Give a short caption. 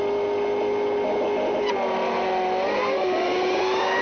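Magni M24 gyroplane's engine running steadily while taxiing, thin with no low end.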